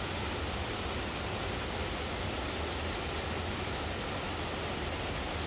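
Waterfall and mountain stream rushing steadily, running full after rain: an even, unbroken roar of water.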